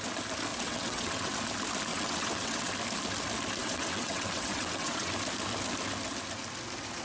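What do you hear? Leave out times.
Large electric stand mixer running steadily, its beater churning cake batter in a steel bowl.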